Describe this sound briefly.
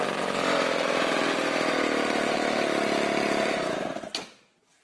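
1949 Lombard chainsaw's Homelite-built two-stroke engine running on its first start after a full overhaul, with no bar or chain fitted. It runs steadily, and the throttle is blipped up and back down several times.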